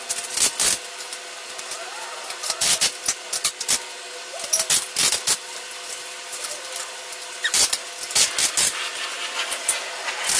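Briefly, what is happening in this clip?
Scattered clicks, clinks and knocks of parts being handled as a Volkswagen CC front strut is assembled on a strut spring compressor: the top mount and spring being seated on the shock.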